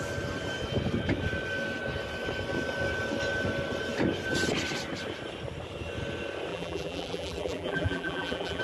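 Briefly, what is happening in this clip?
Guided-track ride car running along its concrete track.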